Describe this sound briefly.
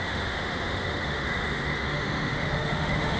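Road traffic passing on a multi-lane road.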